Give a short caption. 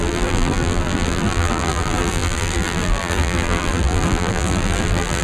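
Loaded coal hopper cars rolling past at steady speed: continuous noise of steel wheels on the rails, unchanged in level throughout.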